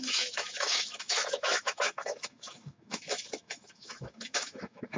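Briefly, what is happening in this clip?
A hockey card pack's wrapper being torn open and crinkled, with cards slid out and handled.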